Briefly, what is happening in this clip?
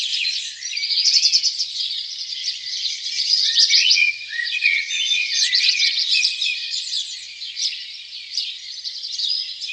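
Spring dawn chorus: many songbirds singing at once, their songs overlapping without a break.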